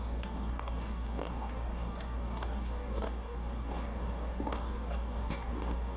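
Close-miked chewing of crispy fried food: scattered small crunches and mouth clicks over a steady low hum.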